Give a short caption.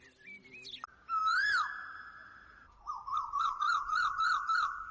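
Loud bird calls, repeated clear notes each with a quick upward hook, broken by a run of rapid repeated notes.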